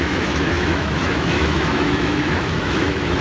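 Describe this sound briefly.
A pack of motocross bikes racing around a dirt track, their engines making a loud, steady din.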